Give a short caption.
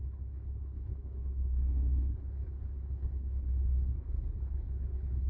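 Cabin of a Suzuki hatchback on the move: a steady low rumble of engine and road noise.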